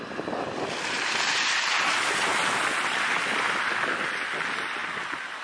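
A vehicle passing on the wet, slushy street: a hiss that swells about half a second in, holds for a few seconds and fades away.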